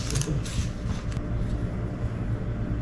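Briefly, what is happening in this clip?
A steady low hum.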